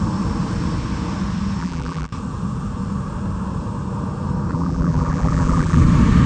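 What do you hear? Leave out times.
Boeing 737-700's CFM56-7B turbofan engines, a steady low rumble with a whine over it as the jet turns onto the runway.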